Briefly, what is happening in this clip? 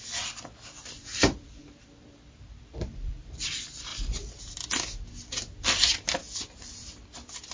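Photo prints being slid out of their shiny foil wrappers and handled over a pile of other prints: crinkling and rustling of the wrappers and the prints, with a few sharp ticks.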